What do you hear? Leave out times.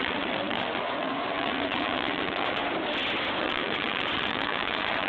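Vehicle engines in a dirt arena running and revving loudly and without pause, so loud that the phone's microphone is overloaded into a harsh, distorted wash.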